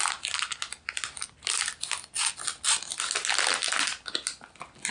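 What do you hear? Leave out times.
A foil-lined bag crinkling as it is handled and opened.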